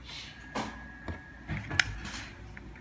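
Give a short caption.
Irregular sharp plastic clicks and taps from a handheld remote control being handled and its buttons pressed.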